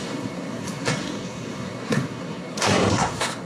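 A couple of faint knocks, then a loud thump about two and a half seconds in, followed quickly by two lighter knocks.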